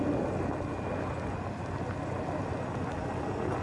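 Motorcycle running steadily as it rides down a wet paved road, heard from the rider's seat, with wind noise on the microphone.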